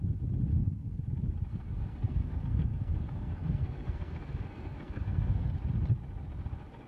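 Wind buffeting the camcorder microphone: a loud, uneven rumble, with a rushing hiss of wind or water swelling in the middle.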